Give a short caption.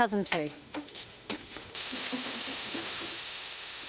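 Crayfish sizzling on a hot grill.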